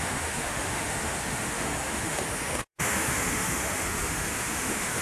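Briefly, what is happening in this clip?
Steady rush of a rocky river's rapids and a small waterfall pouring over boulders and rock slabs.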